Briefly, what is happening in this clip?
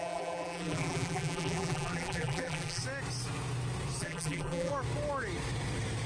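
Diesel freight locomotive horn sounding for a grade crossing: a long blast, a short one and another long blast.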